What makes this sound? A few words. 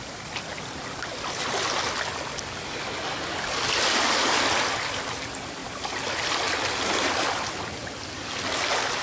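waves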